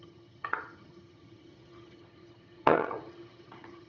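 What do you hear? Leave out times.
Cookware knocking against a cooking pot as sliced shallots go in.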